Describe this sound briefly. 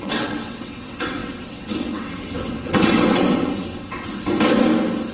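Ezo brown bear eating at feeding time.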